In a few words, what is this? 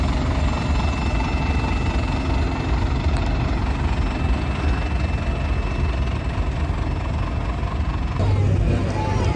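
truck engine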